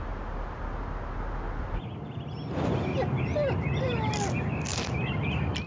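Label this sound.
bird ambience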